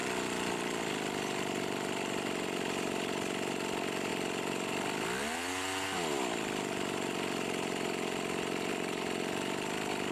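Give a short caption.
Small two-stroke petrol brush-cutter engine driving a model plane's propeller at high revs.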